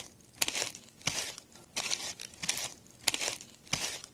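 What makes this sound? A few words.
eraser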